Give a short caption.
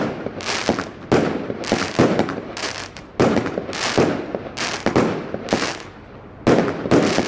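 A 49-shot consumer fireworks cake firing continuously.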